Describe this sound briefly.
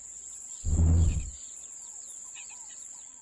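Birds chirping over a steady high-pitched insect drone, with one brief low thump.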